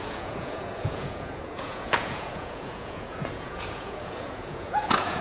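Badminton rally: racket strings strike the shuttlecock in sharp cracks, three loud hits roughly two and a half seconds apart, with fainter hits and footfalls on the court in between. A low, steady arena-crowd murmur runs underneath.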